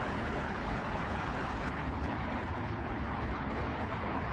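Road traffic noise: a steady, loud rumble of passing cars and buses, cutting off sharply near the end.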